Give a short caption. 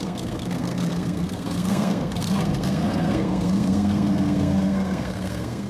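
Greenwood Corvette's ZL1 427 aluminium big-block V8 running at low revs as it rolls slowly.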